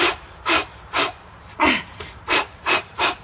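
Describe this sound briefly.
A man puffing out short, sharp breaths, about ten in three quick bunches, blowing against the heat of food just off the stove.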